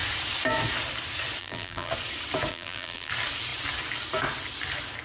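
Peanuts frying in oil in a cast-iron skillet, sizzling with a steady hiss, while a wooden spoon stirs them with several sharp clacks and scrapes against the nuts and pan. The sizzle fades near the end.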